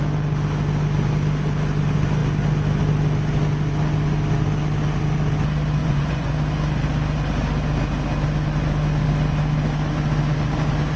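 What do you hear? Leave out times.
Steady drone of a B-25 Mitchell's radial piston engines in flight, heard from inside the glazed nose, with a strong low hum throughout.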